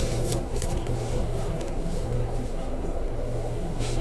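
A stack of glossy Panini Prizm football trading cards being flipped through by hand: soft, scattered clicks and slides of card against card.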